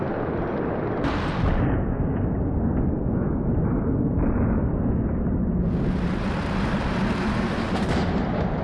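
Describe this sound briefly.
Crash-test impacts of cars against a barrier and a side-impact sled: crunching metal and breaking glass.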